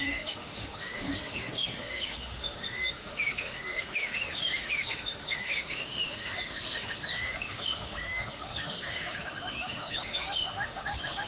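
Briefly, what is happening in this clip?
Many small birds chirping and singing together.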